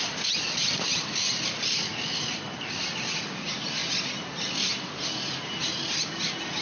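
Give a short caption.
Outdoor park ambience: birds calling, with many short, high calls scattered throughout over a steady low background noise.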